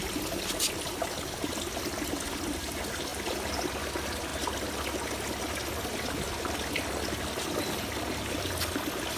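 Steady trickle of running water in a fish pond, with one faint click about half a second in.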